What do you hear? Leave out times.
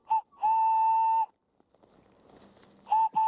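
A small handmade tube whistle blown as a signal whistle, the kind used to call for help when lost.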